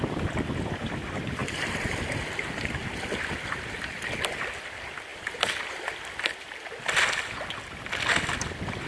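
Wind buffeting the microphone with a low rumble that eases about halfway through, over small splashes of water lapping at the rocks.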